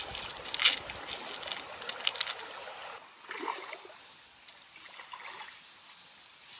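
Small metal fish hooks and a plastic hook box clicking and rattling as they are handled on gravel. A little over two and a half seconds in this gives way to quieter sloshing of feet wading through shallow stream water.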